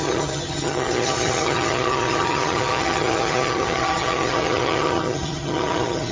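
Diesel freight locomotive's air horn sounding for a grade crossing: a long blast, then a shorter one near the end, over the low rumble of the passing train.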